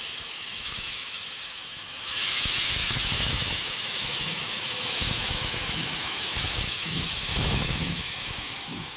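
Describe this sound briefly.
LNER J27 0-6-0 steam locomotive 65894 letting off steam with a loud, steady hiss.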